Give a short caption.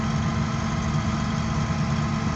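An engine idling steadily.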